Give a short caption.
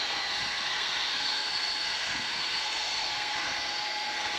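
Boeing 757-300's Rolls-Royce RB211 turbofans running at low power as the airliner taxis onto the runway: a steady jet rush with a thin high whine over it.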